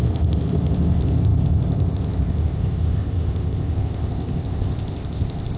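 An abra water taxi's diesel engine running steadily with a low rumble, heard from on board the boat.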